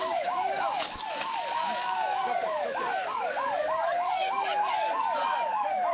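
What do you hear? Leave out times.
Two or more vehicle sirens sounding at once, one in a fast yelp and another in a slower rising-and-falling wail. A few sharp bangs cut through.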